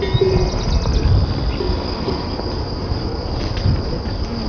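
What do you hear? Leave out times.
Insects chirring in a steady high-pitched trill, over a faint low rumble.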